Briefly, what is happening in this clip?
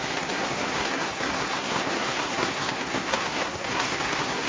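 Large hail, some stones tennis-ball size, falling with heavy rain: a dense clatter of hard impacts over the hiss of the downpour.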